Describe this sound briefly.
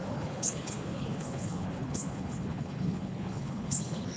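Birdsong.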